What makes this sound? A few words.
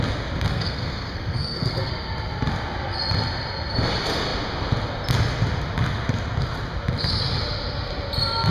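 basketball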